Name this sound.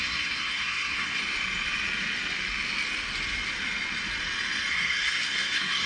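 funicular railway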